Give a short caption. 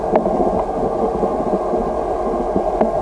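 Muffled underwater ambience picked up by a submerged camera: a steady, dull water murmur with scattered sharp clicks.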